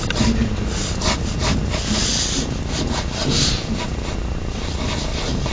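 Graphite pencil scratching over paper in a few short sketching strokes, over a steady low background hum.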